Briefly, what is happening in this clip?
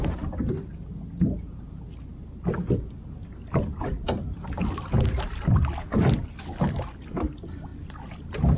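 Water slapping against a small boat's hull, with irregular knocks and taps of fishing gear being handled on board as a hooked grouper is brought alongside.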